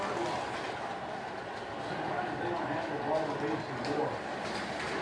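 Slot cars running laps on a multi-lane track: a steady, even whir.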